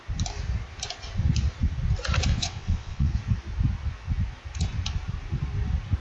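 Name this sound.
computer mouse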